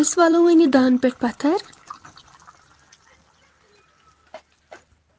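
A voice speaking for about two seconds, then near silence broken by two small clicks near the end.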